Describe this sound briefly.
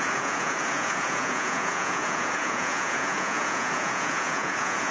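Heavy rain and hail coming down hard, a dense, even hiss with no separate strikes standing out.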